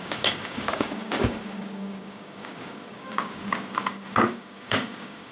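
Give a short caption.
Clicks, taps and knocks of small plastic and metal RC truck parts being handled and fitted together during hand assembly.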